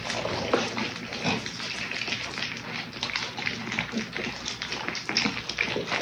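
A litter of three-week-old French bulldog puppies eating soft food from a feeding mat: faint, rapid, irregular lapping and smacking of many small mouths.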